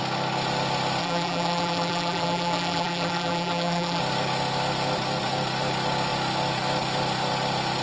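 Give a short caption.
Ferrari 430 Scuderia's V8 idling steadily, heard from behind at the exhausts.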